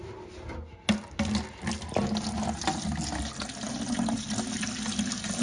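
Diesel cleaning soak draining out of a fuel tank in a steady pouring stream that starts about a second in, after a couple of knocks near the start.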